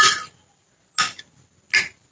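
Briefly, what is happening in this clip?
Metal spoon clinking against a glass baking dish while chicken pieces are turned in a thick marinade: about six short, sharp clinks at uneven intervals.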